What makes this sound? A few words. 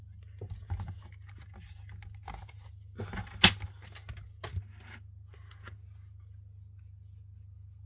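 paper trimmer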